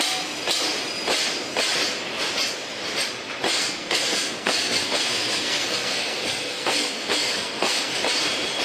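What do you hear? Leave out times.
Freight train of Taki 1000 tank wagons rolling past while departing, its wheels clacking over the rail joints in a steady run of sharp clicks. Brief high wheel squeals can be heard here and there.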